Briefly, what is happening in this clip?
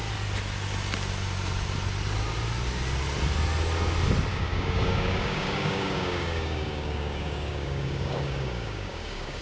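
Daihatsu Rocky 4x4 engine revving up and down as it pushes through slush and mud, its pitch rising and falling again and again.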